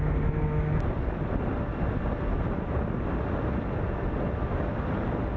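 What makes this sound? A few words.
ambience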